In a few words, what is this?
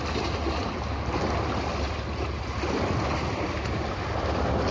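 sea waves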